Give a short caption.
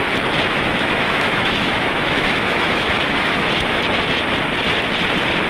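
Wind blowing over the microphone of a camera on a moving road bicycle: a loud, steady rush of noise.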